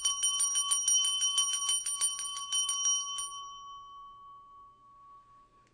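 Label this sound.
hand bell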